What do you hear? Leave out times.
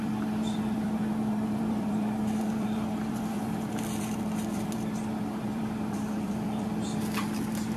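A steady mechanical hum, like a running motor, with a few faint clicks.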